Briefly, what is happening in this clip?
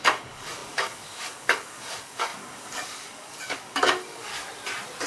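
Wooden spatula stirring and scraping a dry, crumbly mix of semolina and ground dry dates being roasted in ghee in a nonstick pan, with irregular knocks of the spatula against the pan.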